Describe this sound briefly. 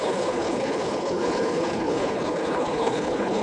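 BART train pulling into an underground platform and stopping.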